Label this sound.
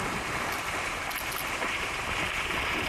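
bear splashing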